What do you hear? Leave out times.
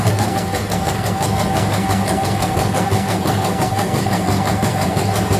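CNY E900 portable embroidery machine stitching out a design on a test run after repair, running steadily with a fast even needle rhythm.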